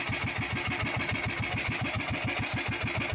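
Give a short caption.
Outrigger boat's engine running steadily at low speed, a fast, even pulsing beat with a faint steady whine above it.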